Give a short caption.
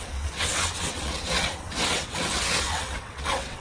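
Gloved hand rubbing damp fishing earth through a wire-mesh sieve: a continuous, uneven scraping of soil against the mesh.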